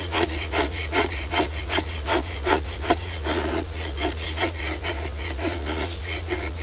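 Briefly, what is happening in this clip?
The carbon-steel blade of a large chopper knife shaves a stick of fatwood, scraping off curls in short repeated push strokes.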